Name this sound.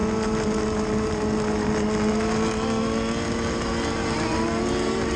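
race car engine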